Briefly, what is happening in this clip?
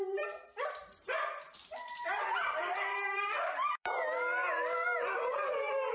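Several huskies howling together in overlapping, wavering howls.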